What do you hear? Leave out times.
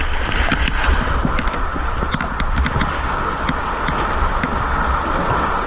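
High-running river water rushing and splashing around a paddled canoe, with many short sharp splashes and knocks all through. Wind rumbles on the microphone underneath.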